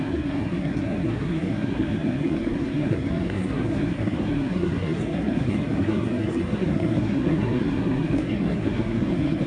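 Steady low-pitched engine and airflow noise inside the cabin of a Boeing 737 on final approach, flaps extended.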